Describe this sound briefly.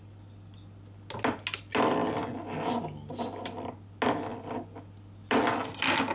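A blue Ethernet cable rubbed, scraped and twisted by hand near its plug as it is deliberately damaged to break its wires. Rough rasping bouts and several sharp clicks.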